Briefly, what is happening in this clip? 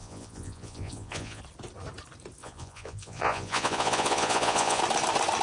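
Wire whisk beating wet batter in a glass bowl.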